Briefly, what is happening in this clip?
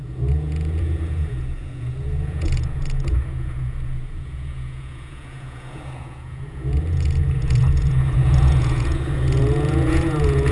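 Infiniti G35's V6 engine with road and wind noise, picked up by a camera mounted on the car's outside.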